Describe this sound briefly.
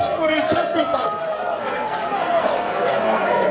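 A crowd of men shouting and cheering over one another in celebration, many voices at once without a break.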